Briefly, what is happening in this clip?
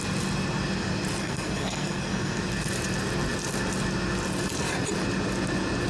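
Large knife cutting cooked pork spare ribs into rib tips on a wooden cutting board: soft squishing of meat and cartilage, with a couple of sharp knocks of the blade on the board.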